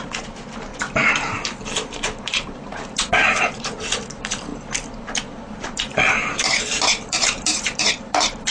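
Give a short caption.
Chopsticks clicking and scraping against a bowl while noodles are eaten close to the microphone, with short bursts of slurping and chewing between the clicks.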